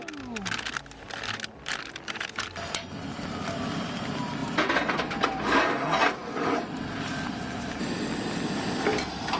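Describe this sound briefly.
Burger patties sizzling in a cast-iron skillet on a camp stove, with a utensil clinking and scraping against the pan.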